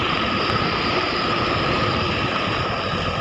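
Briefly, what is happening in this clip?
Heavy diesel excavators running steadily under load while digging and loading a dump truck. A constant high whine sits over the low engine noise.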